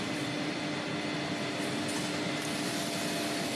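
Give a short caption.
Steady running noise of an automated A4 paper sheeting and carton-packing line: roller conveyors and machinery with a constant hum, and a few brief hissing surges.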